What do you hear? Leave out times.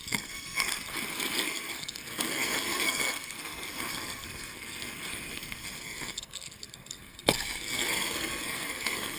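Snowboard sliding and carving on packed snow.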